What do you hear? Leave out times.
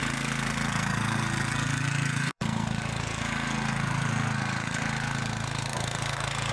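Tecumseh 9 hp single-cylinder snowblower engine on a shopping-cart go-kart, running with an even rhythmic chug.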